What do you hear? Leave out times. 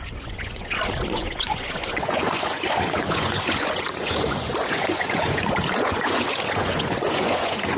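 Kayak paddle strokes in lake water: the blades dipping in, with splashing and dripping off the paddle.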